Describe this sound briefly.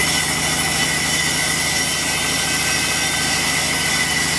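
Large log band saw running steadily as a log is fed through it: an even hum with a high whine.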